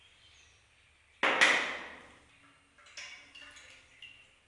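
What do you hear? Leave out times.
Eggshells being cracked and pulled apart by hand to separate the eggs.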